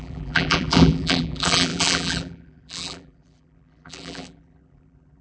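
Hand ratchet clicking in quick bursts for about two seconds as a 12 mm flange nut is backed off a truck frame stud, followed by a couple of fainter clicks.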